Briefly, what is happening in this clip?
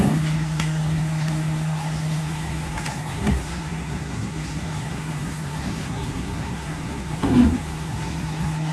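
Nissan Cedric wagon's engine running at a low steady idle as the car creeps out of a gravel driveway.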